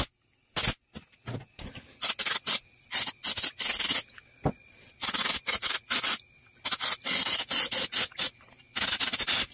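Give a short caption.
Repeated short, loud hissing blasts from a compressed-air blow gun and an aerosol can of carburetor cleaner, blown and sprayed through a small-engine carburetor's holes and passageways to clear out debris.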